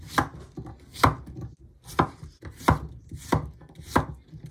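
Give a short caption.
Knife chopping on a cutting board.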